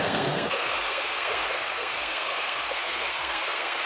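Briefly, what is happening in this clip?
Shallow rocky stream rushing over stones, a steady noise of flowing water that shifts abruptly in loudness and tone several times.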